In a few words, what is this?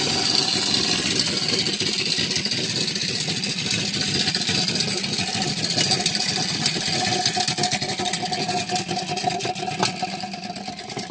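wind-up toy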